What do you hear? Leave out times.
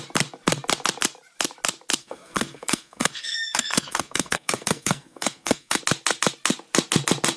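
Pneumatic F30D brad nailer firing brads into wooden slats.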